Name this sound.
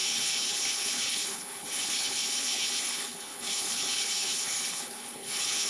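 servo motor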